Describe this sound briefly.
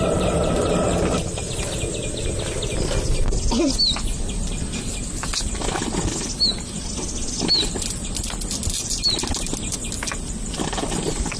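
A knife paring and scraping the skin off wild jungle-potato tubers: a run of small scrapes and clicks.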